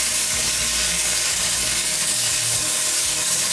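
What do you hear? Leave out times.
Stick (MMA) welding arc crackling and hissing.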